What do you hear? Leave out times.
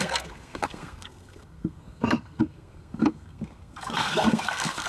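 Water splashing and sloshing around a snorkeller working in the water at a sailboat's stern.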